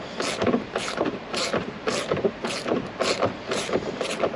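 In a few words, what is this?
ratchet wrench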